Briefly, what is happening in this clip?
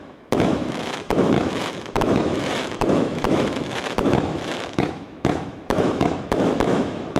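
A 49-shot, 1-inch consumer fireworks cake firing its shots in quick succession.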